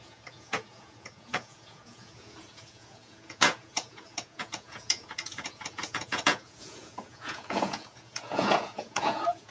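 The thermal cut-out reset button and plastic body of an upright vacuum cleaner being pressed and handled: scattered sharp plastic clicks, a quick run of them in the middle, and some rustling handling noise near the end. The motor does not start, since the cut-out only resets once the motor has cooled.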